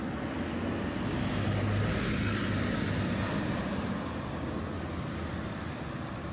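A road vehicle driving past, its engine and tyre noise swelling to a peak about two seconds in and then fading away over steady street background noise.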